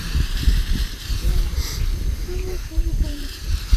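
Wind buffeting the microphone in gusts, a low rumble, with faint distant voices in the middle.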